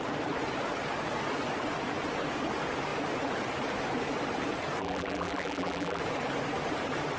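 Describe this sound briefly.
Steady rushing water that holds an even level, with no surge-and-retreat rhythm of separate waves.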